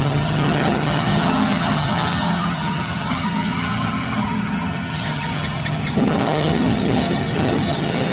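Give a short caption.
Student Formula race car engine idling steadily, with several short revs that rise and fall in pitch.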